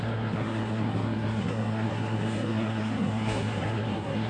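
Mercedes-Benz Citaro C2 city bus idling with a steady, even engine hum.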